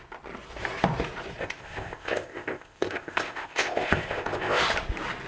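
A small cardboard box being opened and handled by hand: scattered taps and scrapes of the card flaps and contents, with a longer rustle of card or paper near the end.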